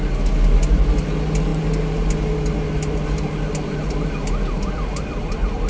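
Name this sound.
car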